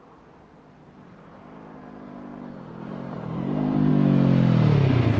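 Honda CBR500R's parallel-twin engine revving as the motorcycle accelerates toward and past. The pitch rises, drops briefly at a gear change about halfway, then climbs again. The sound is loudest as the bike goes by near the end, then falls away.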